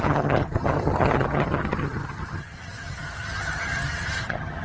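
Wind buffeting the microphone of a handheld camera on a moving bicycle: a steady low rumble with gusty blasts that ease about halfway through.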